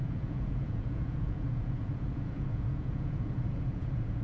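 Steady low rumble of a Boeing 787 heard inside its flight deck on short final approach, the noise of airflow and engines at an even level.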